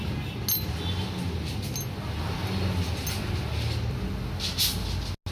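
Light metallic clicks and clinks, a handful spaced a second or so apart, as small parts of a diesel fuel injection pump are handled, over a steady low background rumble.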